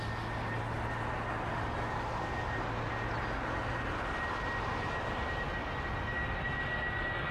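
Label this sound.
jet airliner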